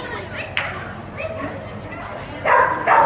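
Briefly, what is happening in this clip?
A dog barking in short, sharp barks.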